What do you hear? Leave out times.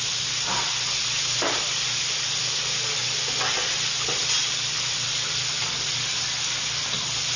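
Mud crabs deep-frying in a wok of hot oil, a steady sizzle. A metal ladle stirs them, with a few sharp knocks against the wok.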